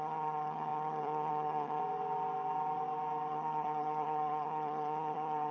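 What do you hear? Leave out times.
Taig CNC milling machine cutting brass with a fine end mill: a steady high spindle whine.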